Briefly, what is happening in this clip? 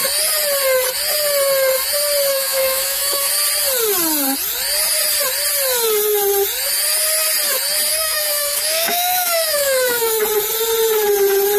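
Cordless rotary tool with a small wire brush bit scrubbing rust off a steel hammer head. The motor whines throughout, and its pitch repeatedly sags and recovers as the brush bears on the metal and is eased off.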